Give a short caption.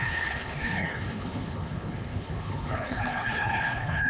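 Rooster crowing several times, long drawn-out calls one after another.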